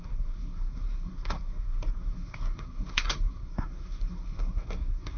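A handful of small, irregular clicks and taps from hands handling cables and plastic connectors against a metal computer case, over a steady low hum.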